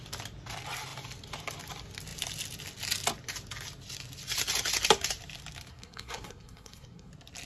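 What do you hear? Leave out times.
Instant cup noodle packaging being handled: the paper-and-foil lid is peeled back and a seasoning sachet is torn open and shaken over the noodles, crinkling and tearing in several louder spells.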